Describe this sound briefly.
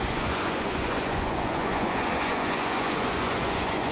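Ocean surf breaking and washing up the beach in a continuous rush.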